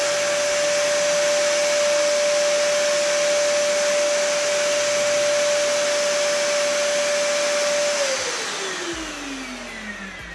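Dyson Ball Animal upright vacuum cleaner running at full power: a steady high motor whine over rushing air, peaking around 85 dBA. About 8 seconds in it is switched off, and the whine falls in pitch as the motor spins down.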